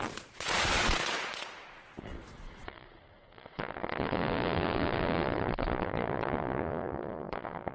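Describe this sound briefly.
Ground firework going off.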